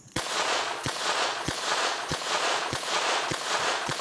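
A Ruger LCRx .22 LR revolver fired rapidly double-action: seven sharp shots about 0.6 s apart, starting about half a second in, each echoing into the next.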